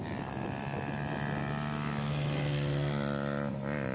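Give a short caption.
Off-road motorcycle engines running and revving, the pitch climbing and falling with the throttle as the bikes accelerate.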